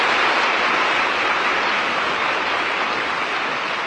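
Audience applauding: dense, even clapping that slowly grows fainter.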